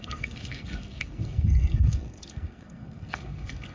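Water dripping and trickling off a handful of sodden pond weed lifted out of a bucket of pond water, with the weed squelching in the hands. A louder, dull low handling thump comes about two seconds in.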